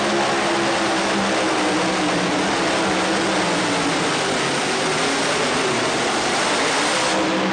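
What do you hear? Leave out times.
Supercharged engine of a super modified two-wheel-drive Chevrolet pickup running loud at full throttle under the load of a pulling sled.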